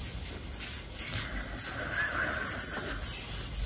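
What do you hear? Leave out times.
Pen scratching on paper in many short, quick strokes, faint.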